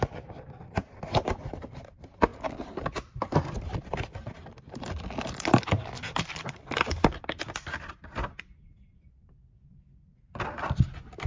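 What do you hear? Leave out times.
Cardboard and clear plastic retail packaging being pulled and torn open by hand, crinkling and tearing.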